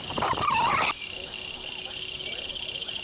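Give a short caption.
Night insects chirping in steady repeating trills.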